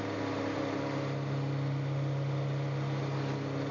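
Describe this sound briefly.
Tractor engine running steadily under load while pulling and driving a 12-foot Woods Turf Batwing rotary mower through grass. The engine note holds an even pitch throughout.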